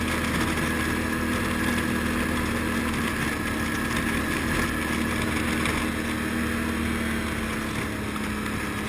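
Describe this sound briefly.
ATV engine running under load as the quad climbs a trail, its pitch rising and falling a few times with the throttle.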